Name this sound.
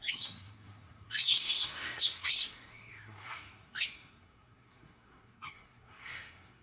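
monkey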